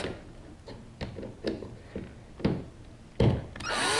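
A cordless drill/driver running for a moment as it snugs a screw into a kayak's plastic steering-control plate, stopping just after the start. After it, a few light, separate clicks and taps.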